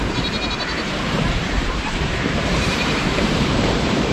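Sea surf washing onto the beach, a steady rushing noise, with a brief faint high-pitched call about half a second in.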